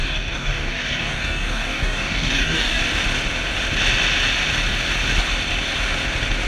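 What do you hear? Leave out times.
Suzuki DR650's single-cylinder four-stroke engine running on the move, with wind rushing over the microphone.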